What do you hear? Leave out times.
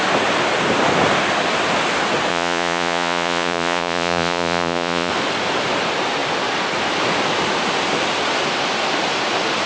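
Steady rushing noise of sea surf and wind on the shore, with no voices.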